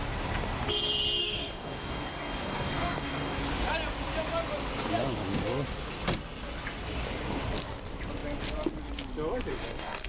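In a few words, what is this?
vehicle horn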